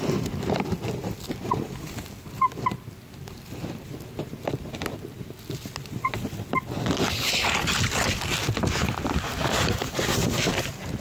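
Miniature Serama chickens in a bag of wood shavings: a few short, quiet chicken calls and soft scratchy clicks, then a longer spell of rustling shavings and plastic bag from about halfway through as the hens shift about.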